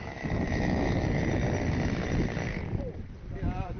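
A chainsaw running steadily at a distance, stopping about three seconds in; faint men's voices follow near the end.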